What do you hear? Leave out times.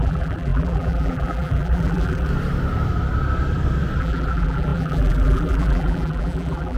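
Street traffic passing close by: a steady low rumble of motor vehicles.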